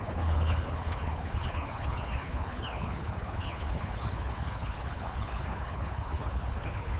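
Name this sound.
birds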